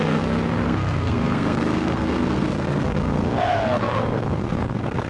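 Motorcycle engine running steadily while riding, with wind rushing over the microphone. A little over three and a half seconds in, a man lets out one long falling 'whoo'.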